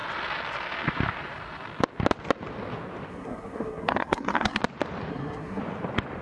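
Aerial fireworks bursting over water, with sharp bangs: a few spaced reports about two seconds in, then a quick run of crackling reports about four seconds in, and a single bang near six seconds.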